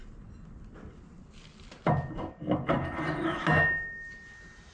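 Metal clutch parts being handled and fitted onto a small engine's output shaft: a run of clinks and knocks about two seconds in, then one sharp metallic clink that rings on for about a second, and a single thump near the end.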